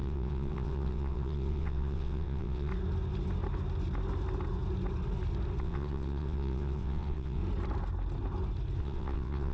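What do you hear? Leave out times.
YuMZ-6 tractor's four-cylinder diesel engine running steadily under way, with an even low drone and no change in revs.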